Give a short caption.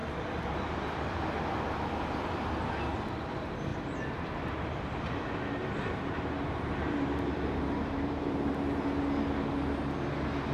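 A 600-horsepower end-cab diesel switcher's engine runs under load as the locomotive moves slowly with a string of tank cars.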